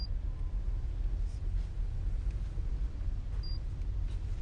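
Two short high beeps from a handheld paint thickness gauge, about three and a half seconds apart, each marking a coating reading. Under them is a steady low rumble.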